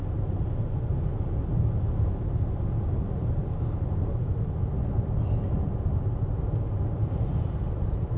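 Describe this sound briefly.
Steady low rumble of road and tyre noise heard inside an Audi Q7 cruising at highway speed.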